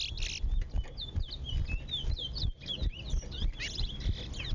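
Caged male towa-towa (chestnut-bellied seed finch) singing in competition: a rapid, unbroken run of short whistled notes that sweep up and down, mixed with buzzy, scratchy phrases. Soft low knocks sound here and there underneath.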